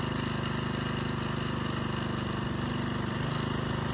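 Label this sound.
engine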